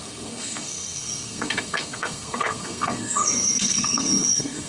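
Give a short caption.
Light metallic clicks and taps of oiled hydraulic lifters and spring caps being set by hand into the bores of a VW 16-valve aluminium cylinder head.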